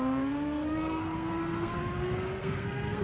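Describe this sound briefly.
2016 BMW S1000RR's inline-four engine, heard onboard, rising in revs under hard acceleration with wind rushing past.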